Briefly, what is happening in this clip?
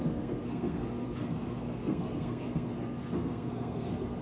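Seoul Subway Line 1 electric train running at speed, heard from inside the train. A steady low rumble of wheels on rail carries a faint steady hum.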